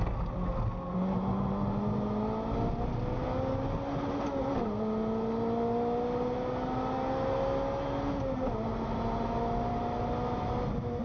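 Lotus Elise SC's supercharged 1.8-litre four-cylinder engine, heard from inside the cabin under hard acceleration. The revs climb, fall with an upshift about four and a half seconds in, climb again, and fall with a second upshift about eight and a half seconds in.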